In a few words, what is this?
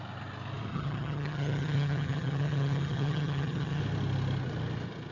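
tractor engine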